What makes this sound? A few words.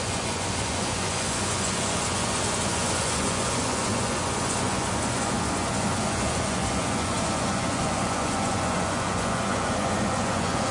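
threshing machine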